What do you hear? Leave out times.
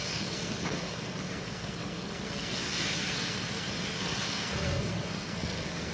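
Jeep Wrangler engine running low and steady as the Jeep crawls slowly over rocky trail.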